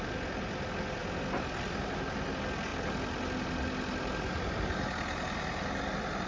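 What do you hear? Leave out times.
A JCB 214 Series 3 backhoe loader's four-cylinder diesel engine idling steadily.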